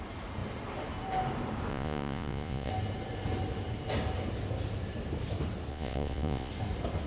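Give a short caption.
Toden Arakawa Line streetcar running with its steel wheels squealing on the rails, in several drawn-out squeals amid rumbling and knocks. The squeal turns higher-pitched and louder late on.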